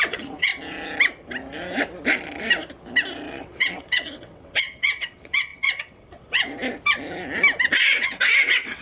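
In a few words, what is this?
puppy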